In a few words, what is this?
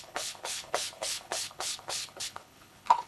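spray bottle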